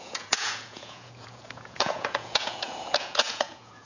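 Boxlock side-by-side shotgun being reassembled and handled: a series of sharp metal clicks and knocks from its parts, the loudest just over four seconds in.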